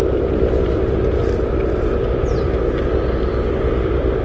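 Small fishing boat's outboard motor running steadily, a low, even drone.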